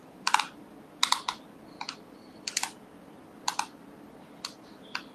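Computer keyboard keys pressed in short, irregular clusters: about eight groups of sharp clicks over six seconds, often in quick pairs, faint over a low room hum.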